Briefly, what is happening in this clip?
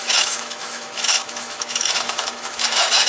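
Paintbrush bristles stroking dye onto a veneered MDF disc: faint, irregular swishing strokes.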